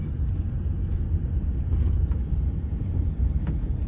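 Steady low rumble of a Ford Transit van's engine and road noise inside the cab as it rolls slowly with a travel trailer in tow, with a few faint clicks.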